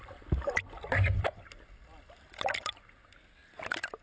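Water sloshing and splashing around a camera held at the sea surface, in irregular bursts with low thumps.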